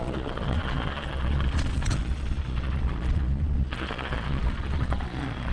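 Enduro mountain bike riding fast down a bumpy dirt trail: a heavy rumble of tyres and wind on the camera's microphone, broken by sharp knocks as the bike hits bumps, the strongest about two seconds in.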